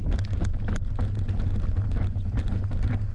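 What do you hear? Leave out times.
Heavy wind buffeting on the microphone over steady noise from a mountain bike running fast down a rough trail, with a few sharp knocks scattered through.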